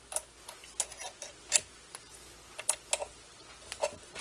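Irregular small metallic clicks and taps as the Cowells 90ME lathe's chuck and the freshly faced workpiece are handled, with the lathe stopped.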